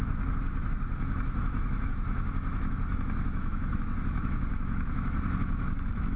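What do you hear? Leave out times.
Piper PA-20 Pacer's four-cylinder Lycoming piston engine and propeller running steadily, heard from inside the cabin, with two brief dropouts where the sound cuts.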